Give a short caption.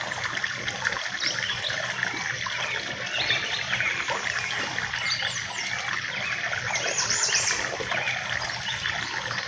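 Steady trickle of water from a drain pipe spilling into a pond, with birds chirping throughout.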